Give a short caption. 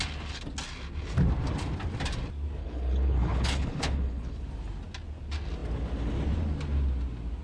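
Ford Transit tipper truck's diesel engine revving up and falling back over and over as the accelerator is pumped, heard from inside the cab, while the stuck truck spins its wheels. Sharp clicks and knocks come through the cab throughout.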